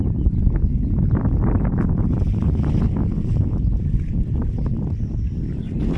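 Wind buffeting the microphone: a loud, unsteady low rumble.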